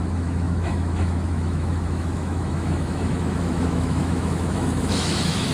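Electric commuter train pulling slowly into a station platform: a steady low hum with a noisy rumble over it, and a hiss joining about four and a half seconds in.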